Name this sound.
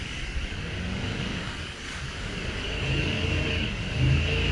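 jet boat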